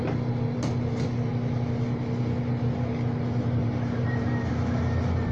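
Steady low electrical hum, with a few light clicks about half a second in from a plastic card and phone being handled.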